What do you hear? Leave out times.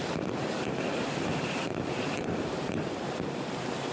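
Steady whine of a drone's propellers, its pitch wavering.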